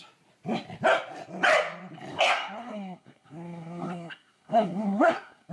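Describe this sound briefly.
Welsh corgi barking and growling at a toilet brush in repeated bouts: sharp barks mixed with lower, held growls.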